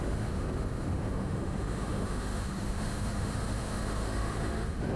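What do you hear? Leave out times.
KTM Duke 250's single-cylinder engine running under way through an aftermarket exhaust with the dB killer removed, mixed with wind on the microphone.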